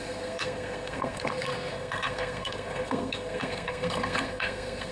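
Irregular small clicks and taps from a soldering iron and a thin metal pick knocking against a radio transmitter's plastic case and circuit board while the aerial lead is unsoldered, over a faint steady hum.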